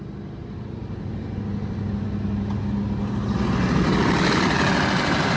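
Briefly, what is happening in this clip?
Scania DC16 V8 diesel engine of a 715 kVA generator set running at a steady speed.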